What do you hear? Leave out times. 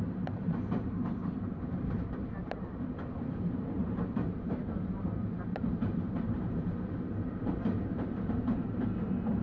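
EP2D electric multiple unit running along the track: a steady low rumble of wheels and running gear, with irregular sharp clicks from rail joints and points.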